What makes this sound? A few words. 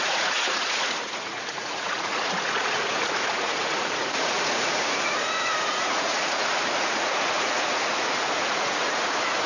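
seawater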